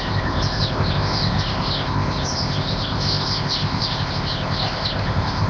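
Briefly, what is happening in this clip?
Birds chirping.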